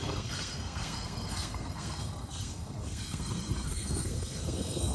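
Freight train rolling past at close range: a steady rumble of steel wheels on rail with a faint high wheel squeal, as the cars lead up to the train's mid-train distributed-power locomotives.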